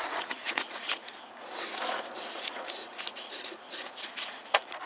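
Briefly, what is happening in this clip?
Small workbench handling noises as acrylic and felt pieces are hot-glued and pressed into place: quiet rustling with scattered small clicks and taps.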